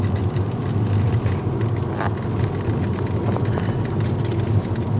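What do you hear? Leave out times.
Steady car noise heard from inside the cabin while driving: engine and tyre rumble on a mountain road, low and even throughout.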